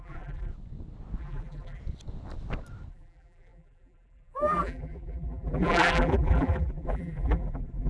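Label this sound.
wind noise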